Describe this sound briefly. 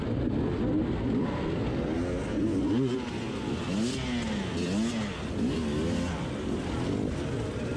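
Two-stroke hard-enduro motorcycle engine revving up and falling away again and again in quick throttle bursts while picking through rocks and logs, heard close up from the bike's onboard camera.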